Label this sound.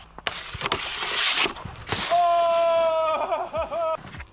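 snowboard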